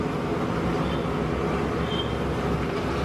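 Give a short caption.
Peanut pakodi batter deep-frying in a large iron kadai of hot oil: a steady, loud sizzle over a continuous low rumble.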